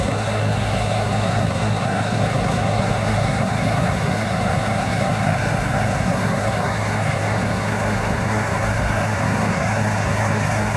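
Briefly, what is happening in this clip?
Grillo G107D walking tractor's diesel engine running steadily while its rotary tiller churns the soil.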